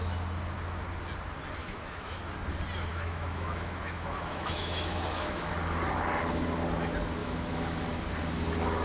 berlin wall of sound-outside zirkus kabuwazi. j.dickens 020909
Berlin, Germany